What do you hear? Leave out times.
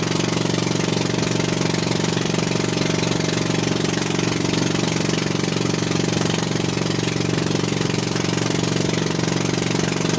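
Outrigger fishing boat's engine running at a steady speed while underway, an even, unchanging drone.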